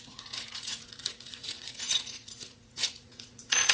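Small handling noises as the chuck of a micromotor carving handpiece is twisted loose: scattered light clicks and metallic rattles, then a short crinkly rustle near the end.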